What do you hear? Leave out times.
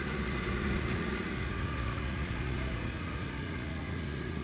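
ATV engine running under way, its pitch rising and falling several times with the throttle, over a steady rush of road noise.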